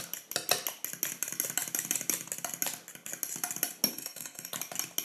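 A metal fork beating a liquid egg and crème fraîche mixture in a glass bowl: a rapid, steady run of clicks as the fork strikes the glass.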